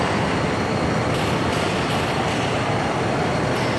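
Automatic line polishing machine for granite slabs running: a loud, steady, dense mechanical noise from its rotating polishing heads and drive.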